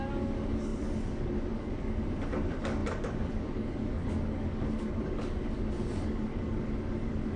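Vegetables and eggs sizzling in a sauté pan on a commercial gas range while a silicone spatula stirs and scrapes, with scattered clicks of the spatula against the pan. All of it sits over a steady, loud kitchen rumble.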